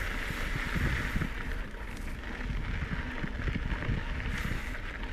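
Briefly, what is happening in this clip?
Wind noise on the microphone over a Specialized Epic 8 Evo mountain bike rolling along a dirt and gravel trail: steady tyre and trail noise with scattered knocks and rattles as it rides over bumps.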